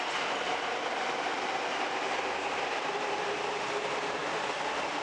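Delhi Metro train running along the platform: a steady rush of wheel and motor noise with a faint whine, the train slowing as it pulls in.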